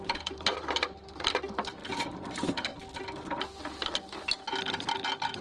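Rusty steel anchor chain rattling link by link over the bow anchor windlass and running down onto a pile of chain on gravel, a rapid, uneven clatter. The windlass motor hums twice for a second or so as it pays the chain out.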